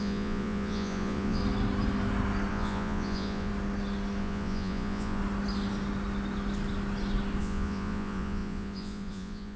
Maribor, Nova vas, car park - electric buzz
electric buzz from a switch box
(SD702 DPA4060)
31 May, ~15:00